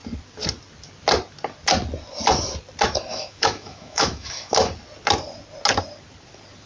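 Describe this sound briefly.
Slime squeezed and pressed with the fingers, making sharp wet clicks and pops.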